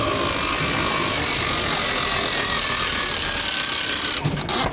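Cordless drill spinning a boat trailer's winch through a socket adaptor, winding the boat up onto the trailer: a steady motor whine with the winch gears turning. It stops a little before the end, then comes back in short stop-start bursts.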